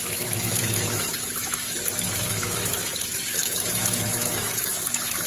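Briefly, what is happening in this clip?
Electrolux Perfect Wash Turbo LT12F top-loading washing machine agitating in the final stage of its rinse.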